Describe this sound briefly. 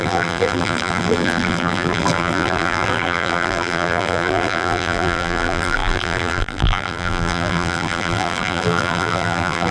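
Underwater sound picked up through a camera housing during a scuba dive: a steady watery hiss.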